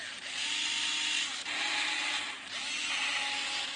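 Small 3.6 V cordless screwdriver (EZ7410) running with no load on a test run in its second setting, its motor whirring steadily with a faint whine. The sound dips briefly three times.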